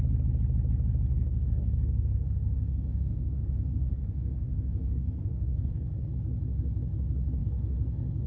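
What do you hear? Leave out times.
Pontiac Grand Prix GXP's 5.3-litre V8 idling through its quad-tip exhaust.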